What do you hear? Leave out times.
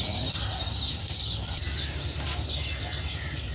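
Small birds chirping and twittering continuously.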